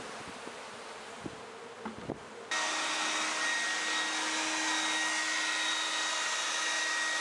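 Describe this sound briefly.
Dense buzzing of a large mass of honey bees, heard in several shots cut together.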